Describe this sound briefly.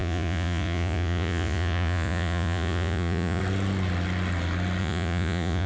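Antique tractor engine running at a steady pitch.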